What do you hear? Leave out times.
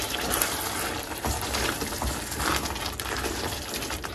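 Thick tomato curry sauce bubbling and sizzling in a metal pan, with a plastic spatula stirring it and scraping and tapping against the pan.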